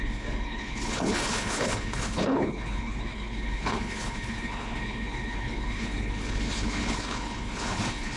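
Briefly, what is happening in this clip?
Woven plastic sacks of fish and plastic fish crates being handled and set on a scale: a few scattered thumps and rustles.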